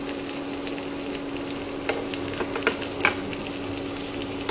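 Marinated chicken leg pieces sizzling steadily in butter in a pan on a low flame, with a few sharp clicks as a utensil touches the pan while pieces are turned. A steady low hum runs underneath.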